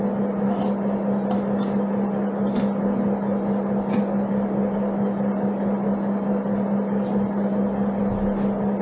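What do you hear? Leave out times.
Scattered light metal clicks and clinks of a toolbox bracket and its bolts being handled and fitted to a motorcycle's pannier frame.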